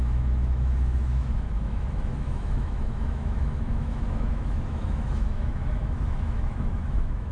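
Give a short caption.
Car driving.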